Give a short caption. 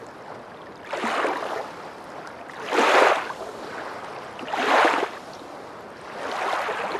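Small waves washing onto a beach.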